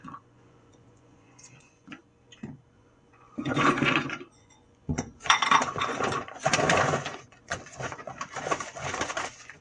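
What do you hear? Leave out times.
Plastic bag of walnuts rustling and crinkling in irregular bursts as the nuts are handled and tipped into a plastic food processor bowl.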